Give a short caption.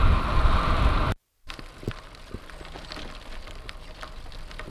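Wind rumbling and buffeting over the microphone of a camera riding along on a bicycle. After a sudden break, bicycle tyres crunch over a loose gravel farm track, with many small stone clicks and pings.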